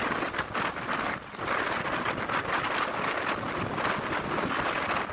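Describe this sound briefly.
Wind rushing over the microphone of a moving Honda X-Blade motorcycle, mixed with road and engine noise.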